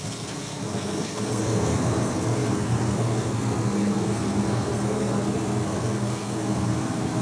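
Water spraying under pressure from a brass hose-bib outlet fed through a 25 psi pressure regulator, the jet splashing onto a stainless steel sink: a steady rushing that gets louder about one and a half seconds in, with a steady low hum underneath.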